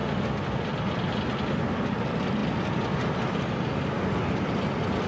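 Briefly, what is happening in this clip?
Asphalt paving machinery running steadily: the diesel engines of a paver and a small road roller.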